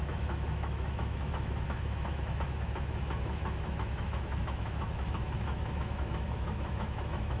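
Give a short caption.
Heavy diesel engine running steadily, a constant low drone that holds at the same level throughout.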